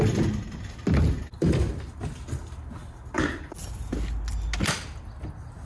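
Footsteps on wooden outdoor stairs and decking: a few heavy, uneven thuds spaced a second or more apart.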